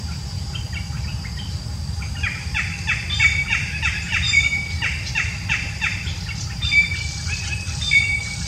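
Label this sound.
animal calls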